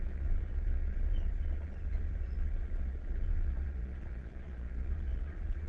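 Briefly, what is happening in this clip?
Wind buffeting the microphone: a low rumble that swells in two long gusts and eases between them.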